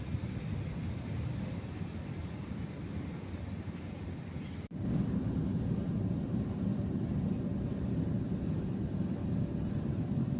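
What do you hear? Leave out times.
ER2K electric multiple unit running along the track, heard from inside the carriage: a steady rumble of wheels and running gear.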